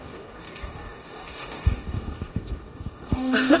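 A person chewing a bite of chicken wing: a few soft knocks and mouth sounds about two seconds in, then rapid bursts of laughter near the end.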